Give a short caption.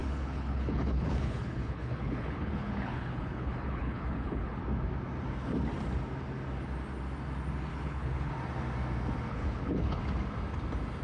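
Car engine and road noise heard from inside the car: a steady low rumble.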